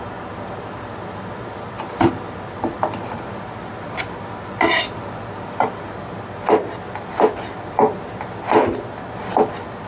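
Kitchen knife cutting garlic cloves on a cutting board: after a quiet start, sharp single knocks of the blade on the board, slow and unevenly spaced, with one longer scraping stroke about halfway, then roughly one cut a second.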